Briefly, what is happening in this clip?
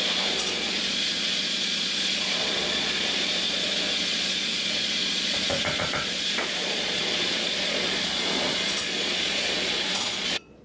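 Corded rotary tool running at a steady high speed through a flexible shaft, spinning a mixing attachment in a jug of liquid to whip guar gum into water.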